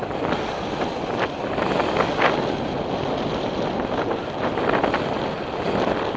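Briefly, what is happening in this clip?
Wind buffeting the microphone of a camera on a moving bicycle, over steady road noise.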